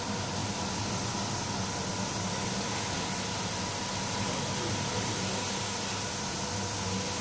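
MAXIS automatic carpet washing machine running, its row of rotating brush heads scrubbing a wet, foamy carpet on the conveyor. It makes a steady motor hum under an even hiss of water and spray.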